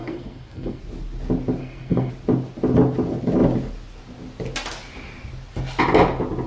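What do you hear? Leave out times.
Screwdriver backing small screws out of an airsoft gearbox's metal shell, with the screws set down one by one on a wooden tabletop.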